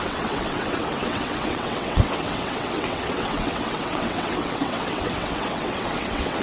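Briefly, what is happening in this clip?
Small, clear mountain stream rushing and splashing over rocks, with a little cascade between boulders.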